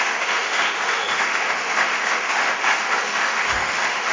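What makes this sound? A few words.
applause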